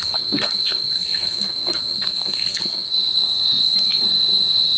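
A cricket trilling on one steady high note, with scattered soft clicks and smacks of eating by hand.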